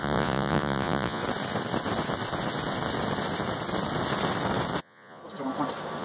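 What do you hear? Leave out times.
MIG welder arc on steel plate, running in long stretches broken by four short pauses.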